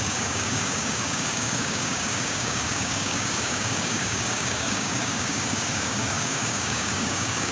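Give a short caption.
Rushing stream water: a steady, even hiss that never changes in level.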